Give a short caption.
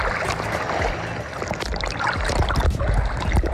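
Seawater sloshing, gurgling and splashing around a camera held at the sea surface, dipping under and coming back up, heard as a continuous rough wash with small crackling splashes.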